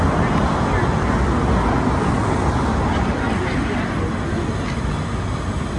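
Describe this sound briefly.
City street traffic.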